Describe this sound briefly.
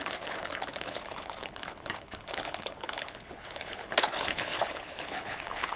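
Packaging crinkling and rustling in irregular bursts with small clicks as a boxed model locomotive is unwrapped and handled.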